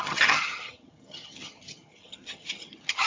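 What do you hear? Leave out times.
Toys being handled over a cardboard box, a die-cast toy car set down and a plastic toy motorbike picked up: scattered small clicks and taps.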